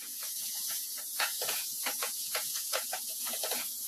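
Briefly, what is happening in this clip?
Bitter gourd masala sizzling in a hot non-stick pan with the lid off, with a spatula scraping and stirring through it in quick strokes.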